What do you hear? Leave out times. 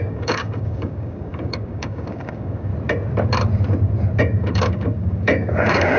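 Hand ratchet clicking in short, irregular strokes as a bolt is snugged down, over a steady low hum.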